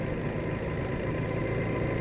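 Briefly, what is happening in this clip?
Quad bike engine running steadily while riding along a road.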